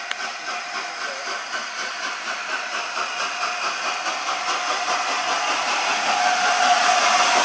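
Peppercorn A1 Pacific steam locomotive 60163 Tornado drifting slowly closer: a steady hiss of steam with a quick, even rhythm of beats, growing steadily louder as it nears.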